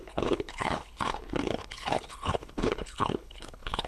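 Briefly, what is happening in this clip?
Hard, solid ice being bitten and chewed close to a clip-on microphone: a dense, irregular run of loud crunches and cracks.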